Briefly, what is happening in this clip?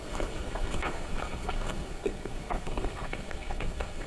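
Close-miked chewing of a soft brioche filled with cream cheese, blueberries and strawberries.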